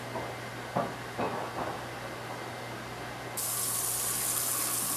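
Pot of penne boiling, with three knocks about a second in. About three and a half seconds in, a sudden steady gush of water begins: the pasta water is poured from the steel pot into a metal colander in a stainless sink, with the tap running.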